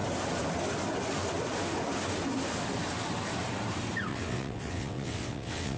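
Water jets of a touchless automatic car wash spraying the car, heard from inside the cabin as a loud, steady rush. The spray wavers in strength during the last couple of seconds as the jets move over the car.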